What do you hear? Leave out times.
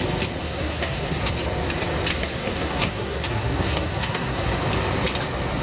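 Fried rice being stir-fried in a wok over a gas burner: a steady hiss and sizzle with the metal spatula and ladle scraping and clinking against the pan.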